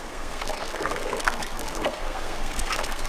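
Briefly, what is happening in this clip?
Shallow mountain river flowing and lapping around hands held in the water, with a few splashes as a taimen is held in the current to be revived before release.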